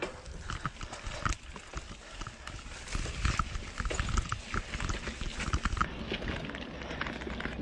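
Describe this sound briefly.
Specialized Rockhopper mountain bike riding along a dirt singletrack: tyres rolling over dirt and roots.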